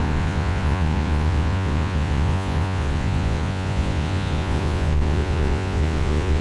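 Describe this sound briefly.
Road traffic: a steady rumble of cars going by on a multi-lane road.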